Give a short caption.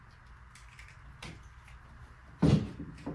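Scuba regulator parts being handled.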